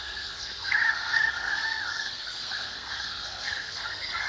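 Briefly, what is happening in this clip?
Currawongs and sparrows calling, many quick overlapping chirps rising and falling without a break.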